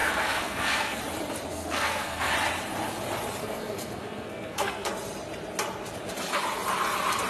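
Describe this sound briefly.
Large metal-spinning lathe turning a sheet-metal satellite dish.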